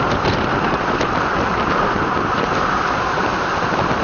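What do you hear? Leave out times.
Steady rush of wind over the microphone, mixed with tyre and road noise from a road bike riding at race speed.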